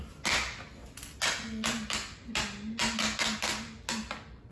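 Wooden chess pieces clacking: about a dozen sharp, irregular taps and knocks as pieces are picked up and set down, the loudest about half a second in and a quick run of them near the middle.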